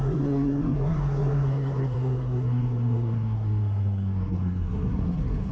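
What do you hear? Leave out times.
Rally car engine heard from inside the cabin under load on a twisting stage.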